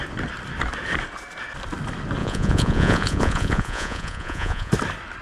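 Footsteps and gear rustling as a player moves across overgrown ground, with wind on the microphone. A few sharp clicks stand out, the loudest about five seconds in.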